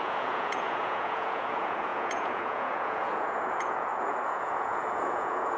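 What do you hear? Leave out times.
Steady rush of a distant jet airliner's engines during a takeoff run.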